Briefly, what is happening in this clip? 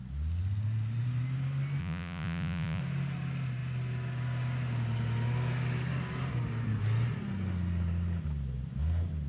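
1966 Ford F350 flatbed truck's engine idling steadily.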